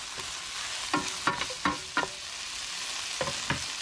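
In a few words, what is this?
frying vegetables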